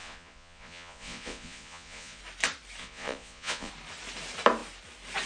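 Plastic packaging bag being pulled off a wrapped subwoofer: a handful of short rustles and crinkles, starting about two and a half seconds in after a quiet stretch.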